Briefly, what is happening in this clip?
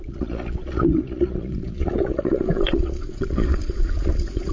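Water moving around a camera held underwater, with a steady low hum and scattered sharp knocks.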